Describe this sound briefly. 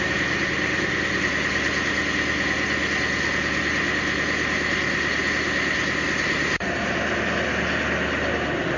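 Boat engine running steadily under a constant hiss.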